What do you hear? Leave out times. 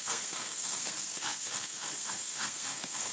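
Steam locomotive PRR 643 heard from inside its cab while running: a loud, steady hiss of steam.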